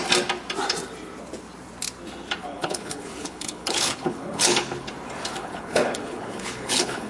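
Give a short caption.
Hand ratchet clicking in short, irregular bursts as it turns a bolt into a car's fender panel.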